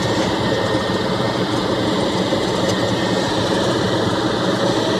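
Steady whir of a fume extractor's fan running at a soldering bench.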